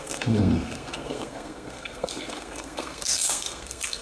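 Close-up eating sounds of chicken wings and sticky rice: wet chewing and biting with mouth clicks, a brief low 'mm' about half a second in, and a sharper crackle a little after three seconds.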